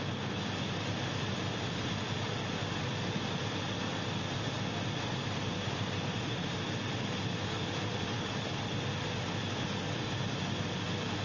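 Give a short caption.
Steady, loud roar of a glassblowing workshop's gas-fired furnaces and exhaust fans.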